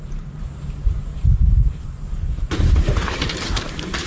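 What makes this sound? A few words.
footsteps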